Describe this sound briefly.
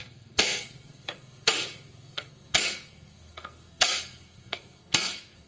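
Hammer blows on a steel pipe used as a drift over the drive pinion of a Nissan Diesel truck differential carrier.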